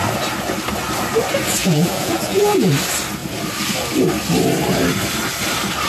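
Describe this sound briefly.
Warm shampoo water spraying from a dog-grooming bath's handheld nozzle into a dog's wet coat: a steady hiss of spray, with a few light knocks.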